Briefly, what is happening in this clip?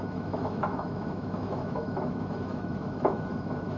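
Blomberg WNF9448 front-loading washing machine mid-wash, its drum turning a wet dog blanket through water with a steady motor hum and a faint high whine.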